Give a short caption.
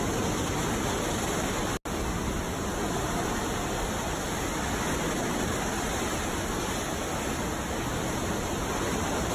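Ocean waves.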